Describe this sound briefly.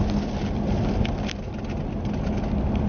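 Car cabin noise while driving.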